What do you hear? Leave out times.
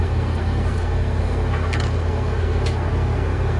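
Steady low hum in the room.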